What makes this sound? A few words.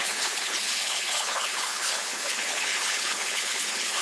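pressure washer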